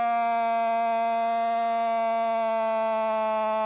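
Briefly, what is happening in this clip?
A radio football commentator's long, drawn-out goal cry, held loudly on one pitch.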